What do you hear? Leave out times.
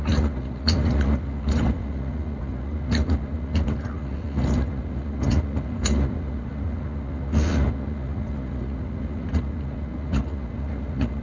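Chewing and mouth sounds of someone eating with her hands, with fingers picking at food in a takeout container; scattered short clicks and crackles over a steady low hum.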